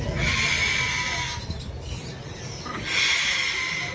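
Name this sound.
macaw chick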